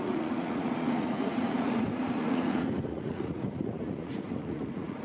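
2016 KME Severe Service Predator fire engine's diesel engine running steadily, with a short high hiss about four seconds in.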